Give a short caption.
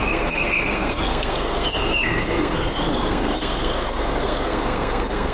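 Wild songbirds singing.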